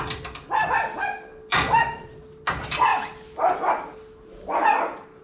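A dog barking repeatedly, in short barks roughly once a second.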